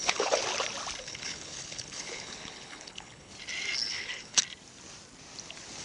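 A hooked carp splashing lightly in shallow water as it is reeled in to the bank, with sharp clicks about half a second in and again about four and a half seconds in.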